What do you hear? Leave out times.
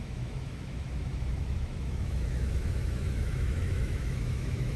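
A car driving on a snow-covered road, heard from inside the cabin: a steady low drone of engine and tyres.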